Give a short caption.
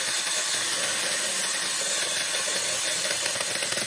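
A few knocks and clinks of glass and ceramic as eggs are tipped into a bowl.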